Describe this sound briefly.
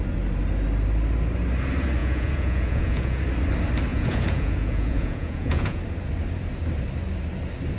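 A bus engine and drivetrain running as the bus drives, heard from inside the passenger saloon.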